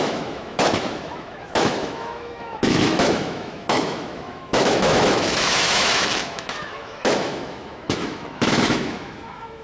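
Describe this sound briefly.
Fireworks display.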